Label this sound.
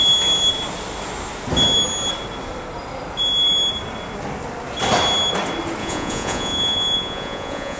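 warning beeper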